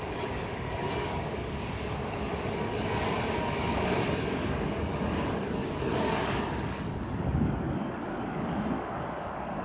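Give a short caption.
Jet engines of an Alaska Airlines Embraer E175 coming in to land: a steady rumble with a faint whine that grows gradually louder as the jet arrives on the runway.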